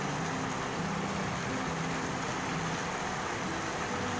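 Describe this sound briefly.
Shallow stream rushing over rocks, a steady hiss of running water.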